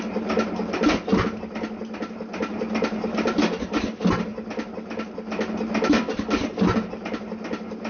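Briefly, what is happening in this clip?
Associated 1.75 hp air-cooled hit-and-miss engine running.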